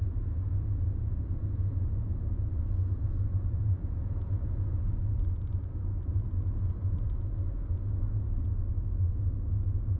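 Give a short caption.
Steady low road and engine rumble inside a moving car's cabin.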